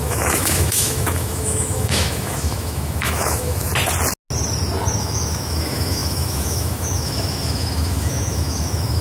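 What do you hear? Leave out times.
A few sharp clacks and crunches of stone on a dry gravel riverbed.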